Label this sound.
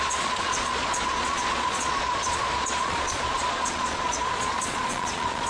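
insects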